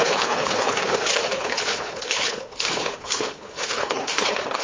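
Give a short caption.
Cardboard marble run with hand-cranked escalators running.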